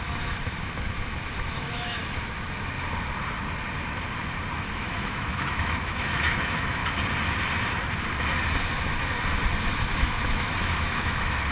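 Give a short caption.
Wind rushing over the microphone and a steady low rumble of a fixed-gear track bike rolling around the velodrome track, swelling and easing slightly as it goes.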